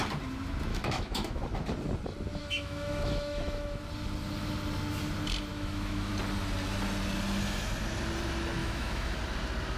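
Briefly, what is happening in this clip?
Komatsu PC220LC hydraulic excavator's diesel engine running under load, with a hydraulic whine that steps up and down in pitch. Chunks of broken concrete clatter and bang into a steel dump truck box several times.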